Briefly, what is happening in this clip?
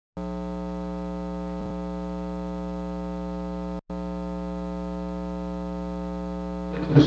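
Low, steady electrical mains hum with a ladder of overtones on the audio feed.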